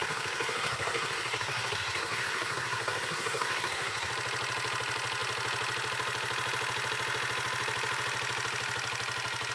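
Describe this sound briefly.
Hyosung Cruise II 125's single-cylinder, oil-cooled four-stroke engine idling steadily.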